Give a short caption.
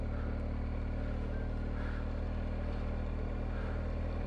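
Motorcycle running along the road.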